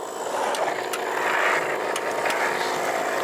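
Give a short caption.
A vehicle engine idling steadily, with two swells of rough scraping noise and a few sharp clicks over it.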